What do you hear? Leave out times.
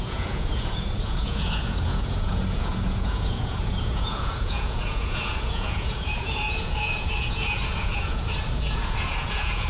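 Outdoor ambience.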